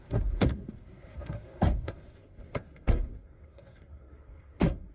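Car door being opened from inside: the interior handle is pulled and the latch releases, followed by a series of sharp clicks and knocks, four loud ones a second or so apart, with lighter rattles between them as the door swings open and someone gets out.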